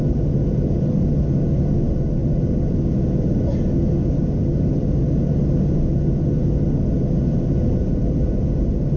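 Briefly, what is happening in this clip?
Cabin noise inside a Boeing 737-700 taxiing, its CFM56-7B turbofan engines running at taxi power: a steady rumbling hum with a few held tones.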